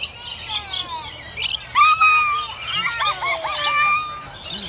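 Rainbow lorikeets calling: many overlapping shrill squawks and short downward-sliding whistles.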